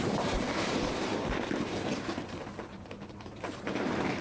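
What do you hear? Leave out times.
Deflated PVC inflatable being handled, folded and pressed down by hand.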